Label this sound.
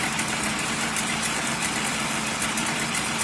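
car engine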